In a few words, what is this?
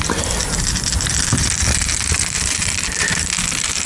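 fish landing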